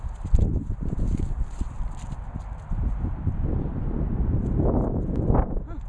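Irregular low thuds of footsteps on grass close to the microphone, mixed with rubbing and handling noise from a moving handheld camera, swelling louder about four and a half seconds in.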